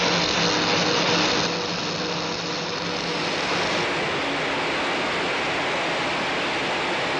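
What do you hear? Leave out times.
Loud industrial factory din: dense mechanical clatter with a steady hum.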